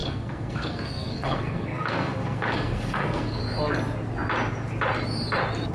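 Pigeons pecking grain from a feed plate and bowls: a run of about eight sharp taps, roughly two a second, starting about a second in.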